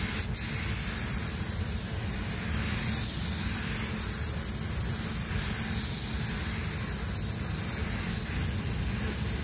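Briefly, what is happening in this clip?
Gravity-feed spray gun hissing as it sprays white ground-coat paint onto a car panel, the white base under a pearl tri-coat. The steady air hiss stops briefly several times as the trigger is let off between passes, over a steady low rumble.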